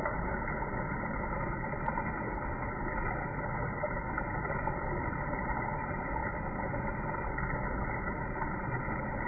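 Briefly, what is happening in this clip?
Steady low rumbling background noise with no bird calls.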